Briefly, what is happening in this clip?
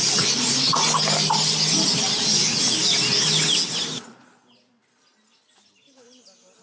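Weaver colony chattering.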